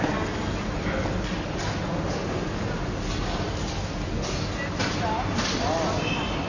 a recording with zoom am7 ms 120 microphone of a busy train station